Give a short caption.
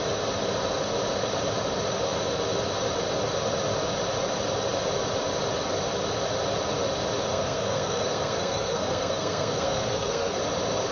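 Canister gas camp stove burner running full with a steady hiss under an aluminium mess-kit pot of water that is heating toward the boil but not yet boiling.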